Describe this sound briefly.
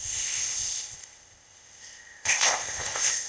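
Duvet fabric rustling in soft bursts as a kitten pounces and scrabbles after a feather wand toy.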